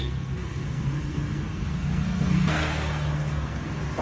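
A steady low mechanical hum, like an engine running. A short rustling hiss cuts in about two and a half seconds in.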